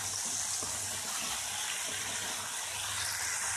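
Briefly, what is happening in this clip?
Chopped potato and capsicum sizzling in hot oil in a non-stick pan: a steady hiss, with a few faint knocks as the mixture is stirred with a wooden spatula.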